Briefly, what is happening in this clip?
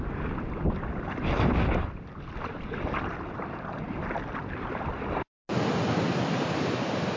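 Ocean surf and rushing water close to the microphone.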